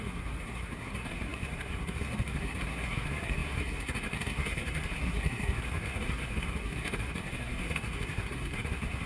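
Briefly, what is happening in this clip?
Honda Ruckus scooter's 49cc single-cylinder four-stroke engine running at a steady road speed, under heavy wind rush on the microphone.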